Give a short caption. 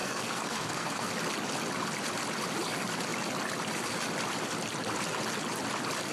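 Swimming-pool water lapping and splashing: a steady rushing wash full of small splashes and drips.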